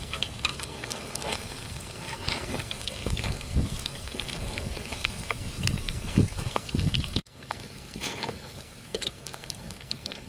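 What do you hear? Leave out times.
Battered chicken pieces deep-frying in hot oil in a metal wok: a steady sizzle and bubbling.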